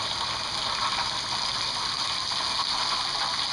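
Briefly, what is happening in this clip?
Heavy rain falling steadily onto waterlogged grass and pavement, an even hiss.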